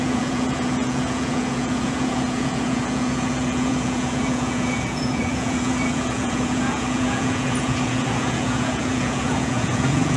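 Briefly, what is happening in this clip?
A heavy diesel engine runs steadily at a constant idle.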